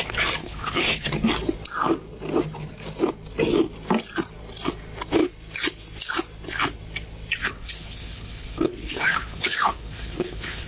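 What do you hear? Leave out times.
Close-up crunching of freezer frost being bitten and chewed: rapid, irregular crisp crunches in clusters, with a few short pauses.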